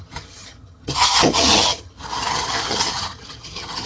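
Pullback motor of a small plastic Grubbin Happy Meal toy. A loud raspy rub about a second in as it is pushed back along the table, then a steadier whirring as it runs. It has a switch mechanism that makes it drive back and forth.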